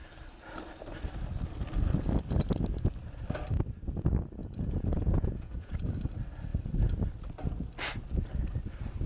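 Mountain bike riding fast over a bumpy grass and dirt trail: irregular knocking and rattling of the bike over the ground, with wind buffeting the microphone. A short sharp hiss comes about seven and a half seconds in.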